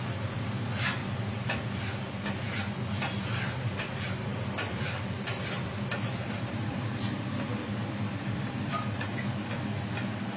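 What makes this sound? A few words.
griddle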